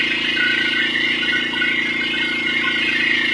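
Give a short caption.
A motor running steadily at idle: a continuous low hum with a higher steady whine above it.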